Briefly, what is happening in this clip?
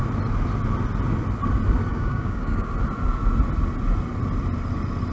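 Motorcycle engine and road noise heard from the rider's own bike while riding, steady.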